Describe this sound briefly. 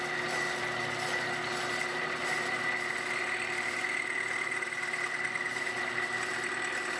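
Tree vertical milling machine running.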